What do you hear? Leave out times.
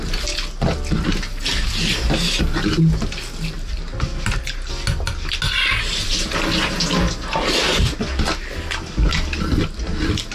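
Eating by hand from a metal plate: fingers mixing and scooping rice and curry with wet squelches, small clinks and scrapes against the plate, and chewing.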